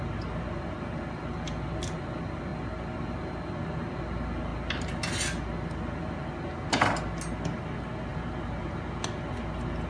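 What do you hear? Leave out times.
Small metal clicks and clinks of tiny screws and precision tools being handled and set down on a workbench during laptop disassembly.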